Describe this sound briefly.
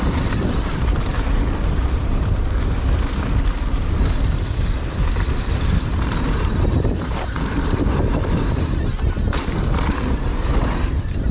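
Wind buffeting the microphone during a downhill mountain bike run, a steady heavy rumble, with scattered knocks and rattles from the bike over the rough trail.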